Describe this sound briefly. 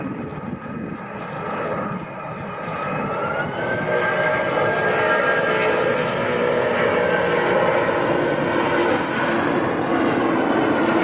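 Airbus Beluga XL's two Rolls-Royce Trent 700 turbofans running during a low gear-down pass, growing steadily louder.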